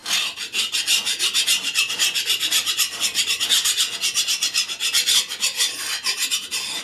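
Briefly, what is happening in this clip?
Hand file rasping in rapid strokes over the cast-iron cylinder of a 1961 Harley-Davidson XLCH Sportster, deburring it before it is bored.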